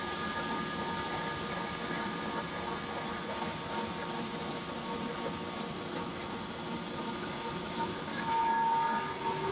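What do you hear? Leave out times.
Electric feed pellet mill and its feed machinery running steadily: a continuous mechanical clatter with a few held whining tones.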